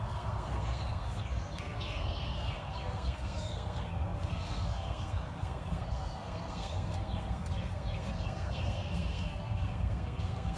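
Wild songbirds calling in short phrases of quick falling notes every few seconds, over footsteps crunching through dry grass.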